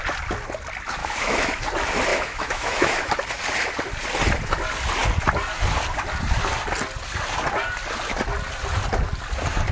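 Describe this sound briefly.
Hands scooping and slapping through shallow muddy water and wet mud: a continuous run of splashes and squelches.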